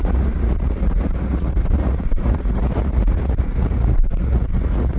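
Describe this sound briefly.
Ducati Diavel 1260's 1262 cc Testastretta L-twin engine running steadily while riding, mixed with wind noise on the microphone.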